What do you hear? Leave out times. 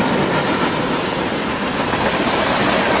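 Freight train cars (tank cars and covered hoppers) rolling past close by.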